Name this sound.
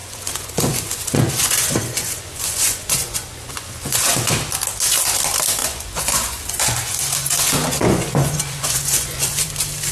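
cling film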